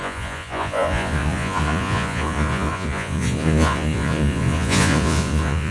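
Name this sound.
mountain bike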